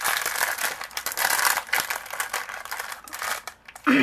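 Clear plastic packaging crinkling and rustling as hands handle it, with scattered light clicks. The sound thins out near the end.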